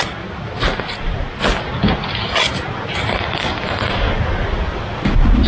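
Short D-handled spade cutting and scraping into dark soil, a sharp scrape of the blade about once a second. Near the end there is a low rumble with a few more scrapes.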